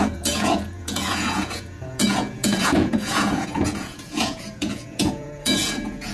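Metal spatula scraping and clinking against a metal kadai as boiled peas in a thick spiced gravy are stirred and cooked down, in about a dozen irregular strokes.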